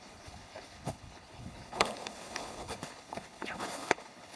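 Footsteps scuffing over dry ploughed soil, with a few sharp clicks spaced unevenly.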